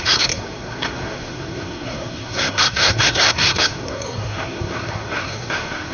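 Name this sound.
knife cutting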